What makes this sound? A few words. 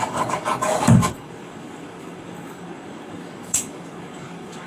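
scissors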